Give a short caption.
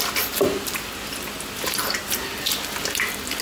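Hands kneading and squeezing homemade butter in water in a glazed clay dish: irregular wet squelches and drips, with small clicks against the dish. This is the washing of the butter, with fresh water worked through it to rinse out the leftover milk.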